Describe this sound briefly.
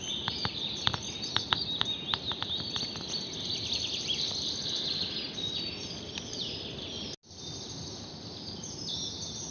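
Forest birdsong: many small birds chirping and singing at once.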